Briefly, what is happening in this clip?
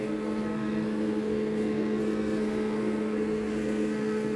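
Steady, loud machine hum with a constant pitch and several overtones.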